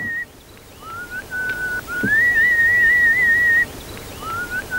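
A person whistling a slow tune: long held notes, each sliding up into its pitch, with short pauses between them.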